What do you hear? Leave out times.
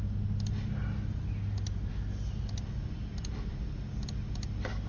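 Computer mouse clicking.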